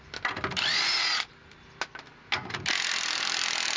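Cordless drill with a socket spinning the wheel nuts off a car's front wheel, in two runs: a short burst of about a second near the start, then a longer run from about three seconds in. The motor's pitch rises and falls with each run, and a few clicks of the socket on the nuts come between the runs.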